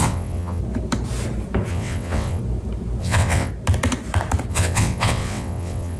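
Typing on a computer keyboard: a few scattered key taps, then a quick run of about ten keystrokes in the second half.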